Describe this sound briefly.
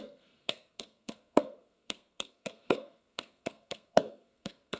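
Shoemaker's hammer tapping rapidly on a leather shoe upper on its last, driving lasting tacks around the toe and hammering the lasting margin down.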